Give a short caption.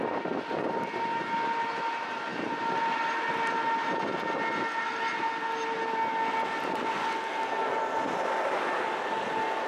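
Double-stack intermodal container cars of a long freight train rolling past, with a steady high-pitched squeal over the rumble.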